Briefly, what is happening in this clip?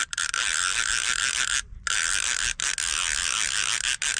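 Fishing reel being cranked to wind in line, its ratchet clicking rapidly and continuously, bringing in a small crucian carp. The winding stops briefly a few times.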